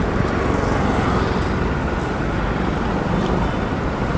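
Steady outdoor background noise: a low rumble with hiss and no distinct events.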